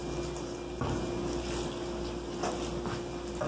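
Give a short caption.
A butcher knife working raw meat off a hind quarter on a table, with soft wet squishing of the meat being handled and several sharp knocks of the knife and meat against the table. The sounds are faint, over a steady low hum.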